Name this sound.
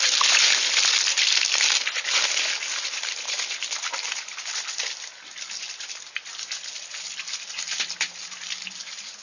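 pouring water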